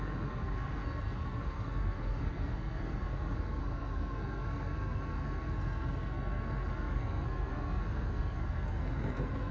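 Car engine idling with the air-conditioning fan running, heard inside the cabin as an even, unbroken hum.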